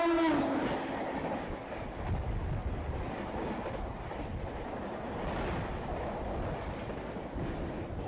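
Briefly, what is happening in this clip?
An oncoming electric locomotive's horn ends with a drop in pitch as the engine passes.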